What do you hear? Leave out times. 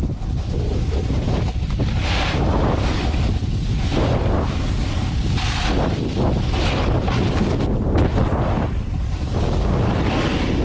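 Wind buffeting the microphone of a camera riding along with a snowboarder, over the scrape and hiss of the snowboard sliding on packed snow.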